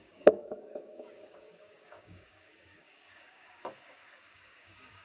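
A microphone being handled, heard through the PA system: a loud knock about half a second in, then a short hum that fades, and a softer knock near four seconds.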